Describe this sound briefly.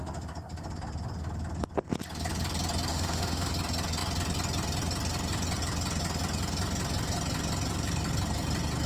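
1929 Ford Model A's four-cylinder flathead engine starting from cold.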